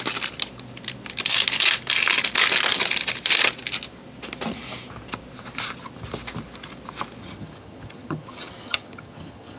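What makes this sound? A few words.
card pack wrapper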